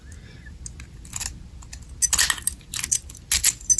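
Small metal clicks and clinks of interchangeable lock cores, a follower and keys being handled and set down, a few scattered clicks in the second half with the loudest near the end.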